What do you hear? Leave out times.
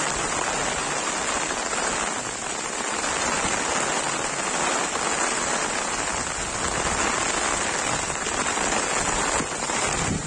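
Heavy monsoon rain pouring down steadily: a dense, even hiss of rain on flooded rice paddies, with an uneven low rumble of wind on the microphone.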